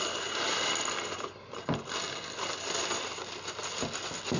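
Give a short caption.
Plastic zip bag crinkling and many small plastic Anderson PowerPole connector housings and metal contacts clattering out onto a wooden desk, with a few louder knocks.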